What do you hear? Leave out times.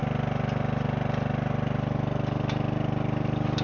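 Bolens 12 hp lawn tractor engine running at a steady speed with the tractor standing still.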